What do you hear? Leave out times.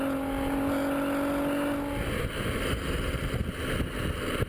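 VW Golf V R32's 3.2-litre VR6 heard from its quad-tip exhaust under way: the engine note climbs in pitch under acceleration several times, cut by short breaks at gear changes, with rougher stretches off the throttle in between.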